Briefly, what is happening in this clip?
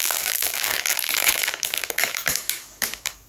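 A shiny silver foil wrapper crinkled and crumpled between the fingers close to the microphone.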